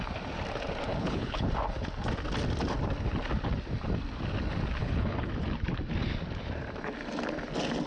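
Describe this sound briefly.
Mountain bike rolling fast down a rocky dirt trail: tyres crunching and rattling over gravel and stones, with wind buffeting the microphone.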